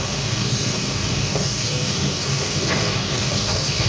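Sany SY75 hydraulic excavator working, its diesel engine running steadily under load with a constant hiss as the arm and bucket move, and a few light knocks.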